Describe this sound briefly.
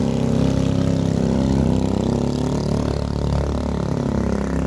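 Piston engine of a small homemade single-engine light aircraft running with its propeller turning, its pitch wavering up and down.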